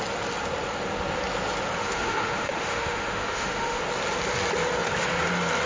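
Jeep Grand Cherokee L's engine running at low speed as the SUV crawls over a log obstacle, a steady drone. There is a sharp knock about two seconds in and a lighter one later, and the sound cuts off abruptly just before the end.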